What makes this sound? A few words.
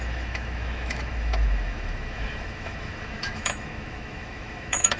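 propeller parts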